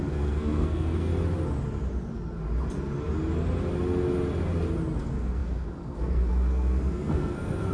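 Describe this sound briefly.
Transbus Trident's Cummins ISCe 8.3-litre diesel and ZF Ecomat five-speed automatic gearbox heard from inside the bus, driving under power, with a high gearbox whine that rises and falls several times.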